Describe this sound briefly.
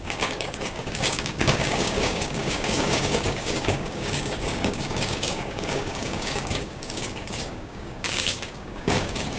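Small plastic alphabet and number pieces rattling and clicking together as they are shaken.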